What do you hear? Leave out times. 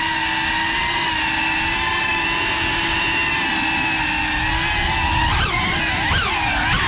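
FPV quadcopter's motors and propellers whining, the pitch rising and falling with throttle changes.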